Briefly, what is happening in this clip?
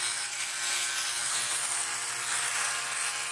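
Philips OneBlade electric trimmer-shaver running with a steady buzz as its oscillating blade cuts lathered stubble on the chin and jaw.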